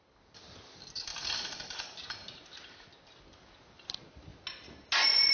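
Manual chain hoist being worked to take up a lifting sling: the chain rattles through the hoist with fast ratchet clicks, then a louder metallic clatter with some ringing near the end.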